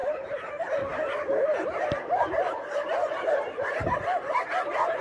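Many shelter dogs barking and yelping at once from their enclosures, a dense run of short overlapping calls.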